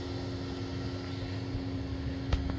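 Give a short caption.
Creality Ender 3 V3 SE 3D printer running a print: a steady hum from its fans and motors, with a couple of faint clicks.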